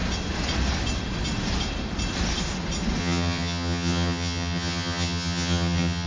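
Freight train rolling past at close range: a steady low rumble of steel wheels on the rails as tank cars and flatcars go by.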